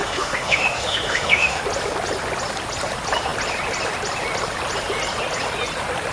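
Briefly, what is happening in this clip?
Gulls calling in repeated clusters of short cries, several times, over the steady rush of a shallow stream.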